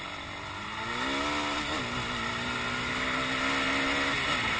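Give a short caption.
ATV engine under throttle.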